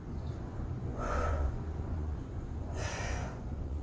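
A woman breathing audibly through a paced exercise, two breaths about a second and a half and two and a half seconds in, over a low steady hum.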